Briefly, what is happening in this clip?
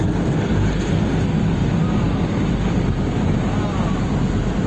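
Steady engine and road noise heard from inside a moving bus at an open window.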